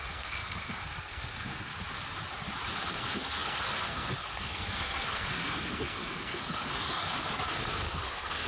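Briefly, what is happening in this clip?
Skis hissing and scraping over firm groomed snow during a downhill run, with wind rumbling on the microphone.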